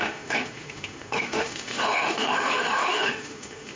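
Urad and chana dal with mustard seeds frying in hot oil in a steel kadai, stirred with a steel ladle: sizzling, with sharp clinks and scrapes of the ladle against the pan. There are a few clinks in the first second and a half, and a busier stretch of stirring and sizzle from about two seconds in.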